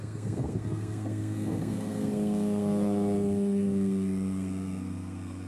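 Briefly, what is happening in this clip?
The Eraole hybrid-electric light aircraft flying low past overhead.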